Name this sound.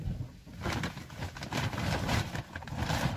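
plastic bag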